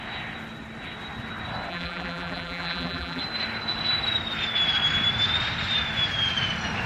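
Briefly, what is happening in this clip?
F-16 Fighting Falcon jet engine at takeoff power, a steady roar with a high whine on top. The whine wavers.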